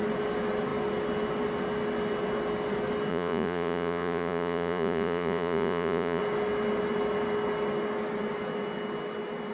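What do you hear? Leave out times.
Bissell SpotBot carpet spot cleaner running: a steady motor hum with one strong low tone and a faint high whine.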